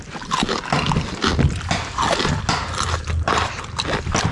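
Close-up chewing of spicy noodles: irregular wet smacks and clicks of the mouth, several a second.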